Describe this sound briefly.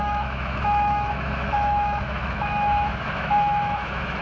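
Diesel dump truck (2012 Freightliner M2 106) running.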